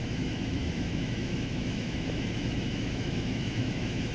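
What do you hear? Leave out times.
Steady, loud mechanical drone of machinery running in the background, unchanging throughout. A few faint light ticks of a screwdriver tip catching along the groove of a plastic engine cover sit on top of it.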